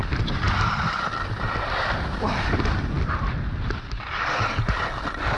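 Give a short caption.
Wind buffeting a helmet-mounted action camera's microphone during a ski run, a loud, continuous low rumble.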